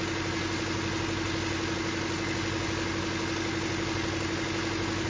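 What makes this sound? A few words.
boat hoist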